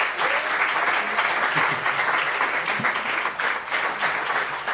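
Audience applause: many people clapping steadily, easing slightly near the end.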